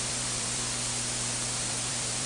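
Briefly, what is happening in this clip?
Steady hiss with a low electrical hum beneath it: the background noise of a 1940s film soundtrack.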